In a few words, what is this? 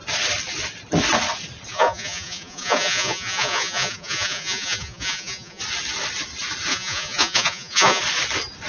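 bubble wrap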